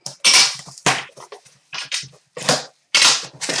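Cardboard shipping case being torn open by hand: the top seam and flaps ripping and crunching in four or five loud, sharp bursts.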